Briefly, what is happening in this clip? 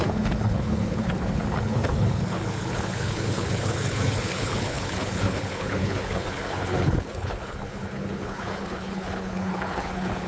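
Motorcycle engine running steadily at cruising speed, with wind rushing over the microphone.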